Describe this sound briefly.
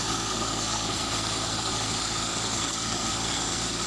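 Tractor-driven wheat thresher running steadily under load, the tractor engine and the thresher's spinning drum and belt pulleys making a constant low drone with a steady high whine.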